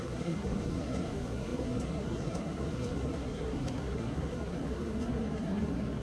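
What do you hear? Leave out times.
Steady car engine and road noise heard from inside the cabin while driving slowly in a line of traffic.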